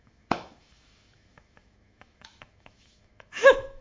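A sharp click, then several faint light clicks, then a short wordless vocal sound from a man near the end.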